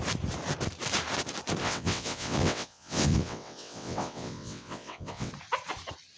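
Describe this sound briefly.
Footsteps on dirt and rustling, with knocks of a hand-held phone being handled, making an irregular run of soft thuds and scrapes.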